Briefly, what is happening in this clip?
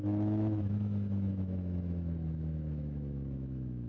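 BMW R1250GS Adventure's boxer twin engine accelerating hard and easing off on twisty mountain road corners, its pitch climbing and falling again and again.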